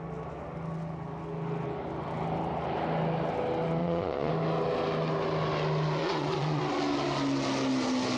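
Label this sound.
aircraft engine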